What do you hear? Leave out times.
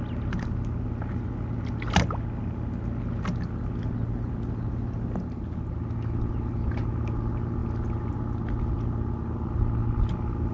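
Steady low rumble of a boat's motor running.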